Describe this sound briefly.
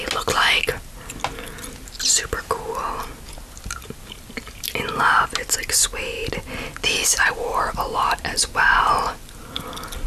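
Soft, close-miked whispering in short phrases, with short clicks and taps between them.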